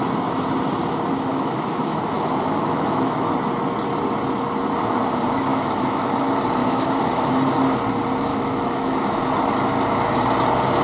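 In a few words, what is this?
fire engine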